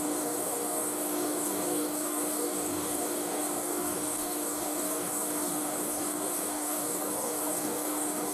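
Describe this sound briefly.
Drill press running and boring into a wooden block, with the steady hum of its motor, while a dust collection vacuum hose beside the bit sucks hard, adding an even high hiss.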